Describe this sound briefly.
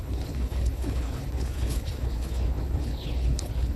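Tomato plant leaves and stems rustling as a hand reaches in among them and takes hold of a small yellow tomato, with faint scattered clicks, over a low steady rumble.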